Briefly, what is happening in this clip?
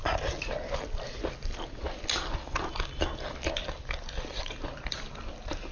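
Close-miked eating sounds of beef offal curry and rice eaten by hand: wet chewing and lip smacking with many irregular crisp clicks and crunches, over a steady low hum.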